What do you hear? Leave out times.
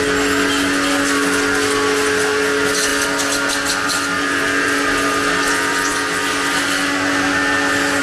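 Agaro Royal 1800 W electric pressure washer running: a steady motor-and-pump hum under the hiss of the high-pressure water jet hitting a motorcycle.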